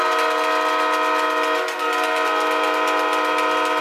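Arena goal horn sounding one long, steady multi-tone blast with a slight dip about two seconds in, signalling a goal just scored.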